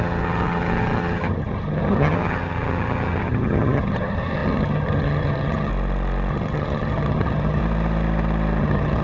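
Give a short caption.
Radio-controlled model airplane's engine heard from a camera on board.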